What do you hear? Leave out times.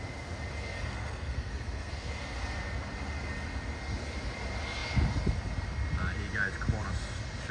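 Airliner jet engines at taxi power.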